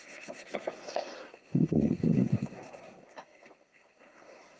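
Damp baby wipe scrubbing a glossy clothing-catalog page, lifting the printed ink: soft scuffing with a few light ticks, then a louder, low rubbing stretch of about a second about two seconds in.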